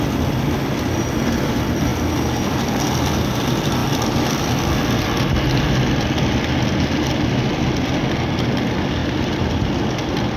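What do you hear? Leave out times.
HO-scale model train, a diesel locomotive pulling freight wagons, running along the layout's track with a steady low rolling rumble.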